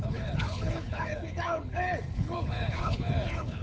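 Several voices calling out, untranscribed, over the steady low rumble of boat engines.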